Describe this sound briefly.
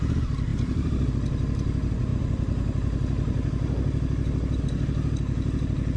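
Honda Africa Twin's parallel-twin engine running at low, steady speed as the motorcycle is ridden slowly over a rocky dirt trail.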